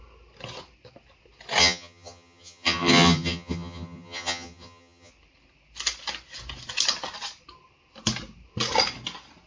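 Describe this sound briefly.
Crunching of a crisp chip being bitten and chewed, in about a dozen short, irregular bursts.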